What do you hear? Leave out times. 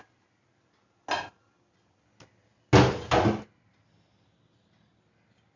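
Scattered light knocks and clinks of a saucepan and a ceramic bowl being handled on a kitchen counter.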